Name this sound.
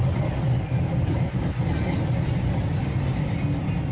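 diesel locomotive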